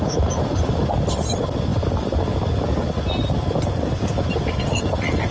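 Plastic jugs scooping watermelon juice and ice out of a steel pan, with ice and glass clinking, over a steady low street rumble. There are sharp clinks about one and a half seconds in and again near the end.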